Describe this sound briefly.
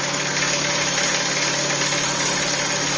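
Single-stage rotary piston vacuum pump (US Vacuum RP-150K) running steadily on its electric motor drive: a constant low mechanical hum under a loud hiss.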